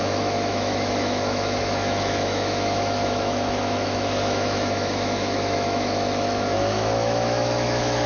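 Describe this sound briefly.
Little Wonder Optimax walk-behind blower running steadily at working speed, its engine and fan blowing pine needles across the ground.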